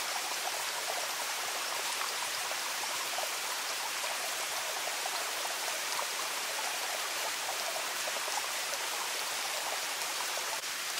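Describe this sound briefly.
Steady, even hiss of water, with faint scattered ticks.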